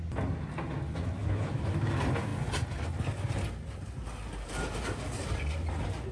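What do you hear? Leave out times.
Hyundai wheel loader's diesel engine running and revving under load, with repeated crashes and scrapes of rubble and corrugated sheet metal as the bucket tears down a small structure.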